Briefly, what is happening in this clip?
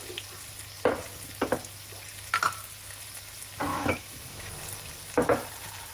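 Radish and lemongrass sizzling gently in a nonstick wok, under about a dozen sharp, irregular clicks and knocks of kitchen utensils and seasoning jars.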